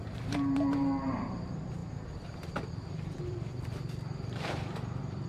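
A cow mooing once about half a second in: a single flat call just under a second long. A few short knocks and rustles follow, over a steady high background drone.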